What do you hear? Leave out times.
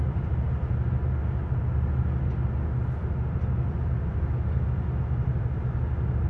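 Steady low drone of a diesel engine running, heard from inside a truck cab.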